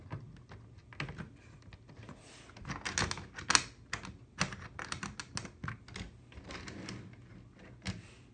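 Irregular light plastic clicks and knocks from an HO scale model diesel locomotive being handled on plastic-roadbed track, with the loudest clack about three and a half seconds in.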